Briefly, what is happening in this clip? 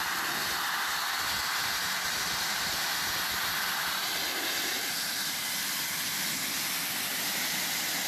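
Dustless wet abrasive blasting: a nozzle blasting a water-and-abrasive mix against rusty steel, making a loud, steady hissing rush. Its tone shifts as the nozzle moves across the metal.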